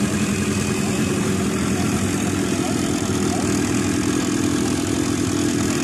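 Quad bike (ATV) engine idling: a steady, rapid low putter that grows a little louder about halfway through.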